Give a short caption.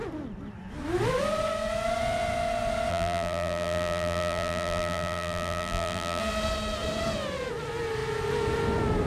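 Drone's electric motors and propellers whining, heard from its onboard camera over rushing air.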